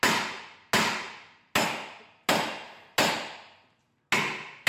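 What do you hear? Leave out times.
Hammer blows on the steel steering knuckle and ball joint stud ends of a 2002 Ford Excursion's front axle, knocking the knuckle loose.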